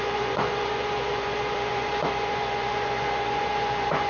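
Pizza cutter wheel knocking on a wooden cutting board three times as it cuts dough into small squares. Under it runs a steady hum from an air fryer working in the background.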